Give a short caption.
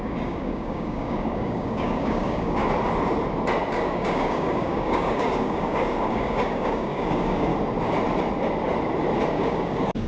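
New York City subway train noise.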